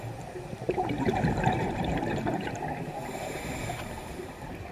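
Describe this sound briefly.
Scuba breathing through a regulator, heard underwater.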